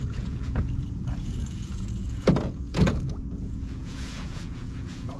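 Two heavy knocks on the aluminium fishing boat, about half a second apart midway through, over a steady low rumble.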